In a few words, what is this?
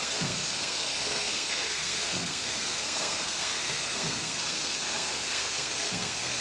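steam winding engine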